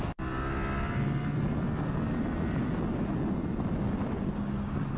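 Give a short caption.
Yamaha R7's 689 cc parallel-twin engine running hard on track, its pitch repeatedly rising and falling as the revs climb and drop.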